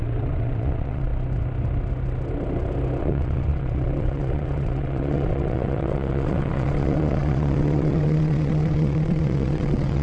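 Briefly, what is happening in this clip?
Motor scooter engine running at road speed, heard from on board over a steady rush of wind.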